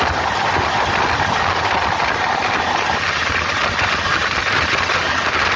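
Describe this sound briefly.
Steady rush of an LHB passenger coach running at about 130 km/h, heard from its open doorway: wheels running on the rails, rushing air and the coach rattling, with faint clicks scattered through it.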